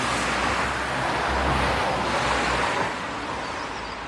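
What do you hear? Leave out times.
Outdoor background noise.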